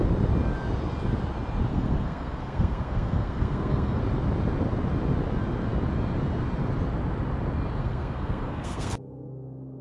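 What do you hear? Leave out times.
Wind buffeting an action camera's microphone high on an open iron tower.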